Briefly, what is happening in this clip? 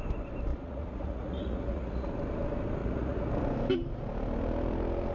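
Wind rushing over the helmet-mounted microphone and the steady drone of a Yamaha XMAX 300 maxi-scooter's single-cylinder engine at cruising speed.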